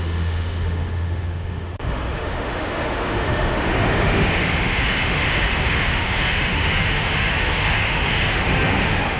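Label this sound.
train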